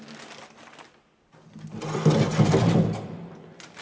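The bell-tower entrance door with its grille being worked open: a rapid rattling clatter lasting about a second and a half, starting just under two seconds in after a brief gap.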